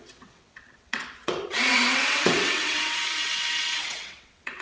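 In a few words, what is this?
power drill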